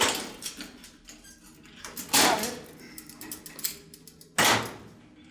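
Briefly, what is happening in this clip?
A combination padlock yanked against a metal locker hasp: four sharp metallic clanks, each with a short ring, as the lock is tugged to test the combination.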